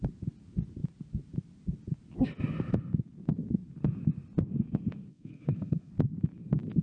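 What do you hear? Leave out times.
A woman's heartbeat, fast and regular after a workout: a steady train of low thumping beats.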